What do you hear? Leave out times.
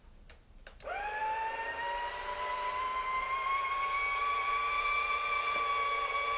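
Small electric motors of a 1:14 scale RC semi-truck with a dump trailer whining.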